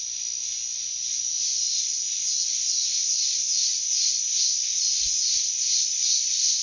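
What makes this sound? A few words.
insects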